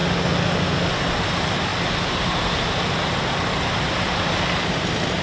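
Steady rushing roar of turbulent white water pouring through a concrete dam outlet, with a low hum under it that fades about a second in.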